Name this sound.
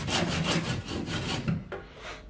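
hand saw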